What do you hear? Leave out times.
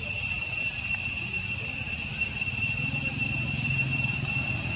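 Steady high-pitched insect chorus.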